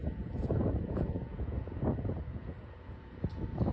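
Long Island Rail Road M7 electric train approaching the station, a steady rumble mixed with wind noise on the microphone.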